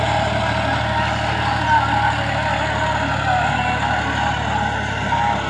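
Massey Ferguson 260 tractor's diesel engine running steadily under load while it pulls a disc harrow through tilled soil.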